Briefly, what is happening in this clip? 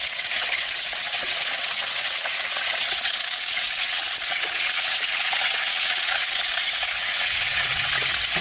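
Pieces of bone-in lamb sizzling steadily in hot vegetable oil in a pan, turned over with a wooden spatula.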